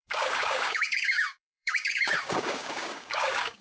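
Water splashing in three bursts, the first two joined by a bird's short, wavering high calls.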